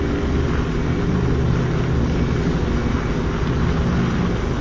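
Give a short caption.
Heavy truck's diesel engine running steadily at low revs, a constant low hum with no revving.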